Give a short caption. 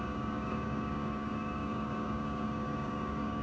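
Jet airliner cabin noise during the climb after take-off: the engines' steady drone, a hum of several steady tones over an even rush of air.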